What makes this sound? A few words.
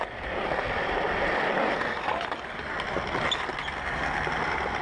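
skateboard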